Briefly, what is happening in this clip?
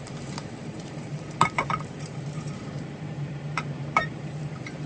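Cubes of pork fat sizzling gently in a little oil in a saucepan as the lard renders out, stirred with wooden chopsticks that click against the pan a few times.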